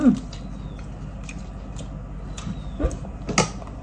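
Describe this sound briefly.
Close-mic mouth sounds of eating seafood: chewing and smacking.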